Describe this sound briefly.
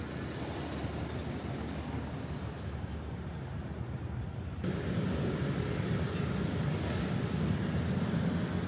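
Road traffic heard from a moving motorbike.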